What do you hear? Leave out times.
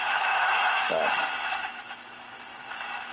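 1937 Philco 37-640 tube radio hissing with static through its bare field-coil speaker, tuned between stations, under a steady low hum.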